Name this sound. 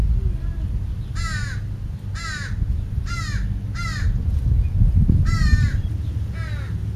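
crow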